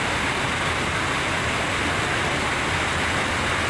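Loud, steady rush of water pouring over a concrete weir, an even noise with no breaks.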